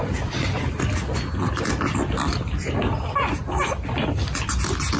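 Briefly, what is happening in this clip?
Puppies play-fighting, making short, irregular little growls and yips at a fairly low level.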